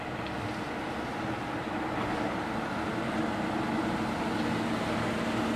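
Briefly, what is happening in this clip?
Road traffic.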